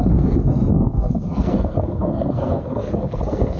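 Snowboard sliding and scraping over groomed snow, a continuous rough rush that rises and falls with the turns, mixed with wind buffeting the microphone.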